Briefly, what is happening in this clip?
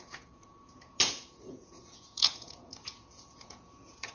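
Plastic wrapping being peeled and torn off a toy capsule by hand, with crinkling and tearing crackles.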